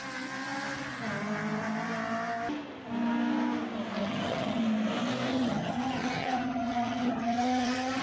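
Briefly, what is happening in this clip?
Rally car engines, among them a Renault Clio rally car, revving hard through a tight corner, their pitch climbing and dropping with each gear change. Three passes are spliced together.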